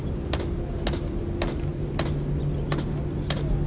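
Regular sharp ticks, a little under two a second, over a steady low hum.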